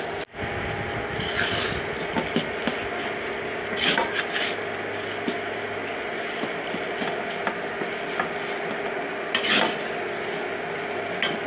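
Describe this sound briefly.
Fried rice sizzling in a metal wok while a wooden spatula stirs it, scraping and knocking against the pan at irregular moments over a steady frying hiss.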